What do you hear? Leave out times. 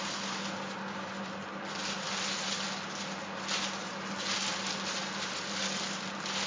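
Rustling and handling noises in short irregular bursts as potted hanging plants and their trailing foliage are lifted and moved, over a steady low hum.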